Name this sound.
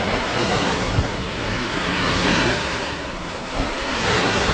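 ocean waves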